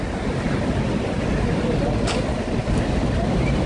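Steady low rumble of outdoor background noise while walking along a promenade, with one short click a little past two seconds in.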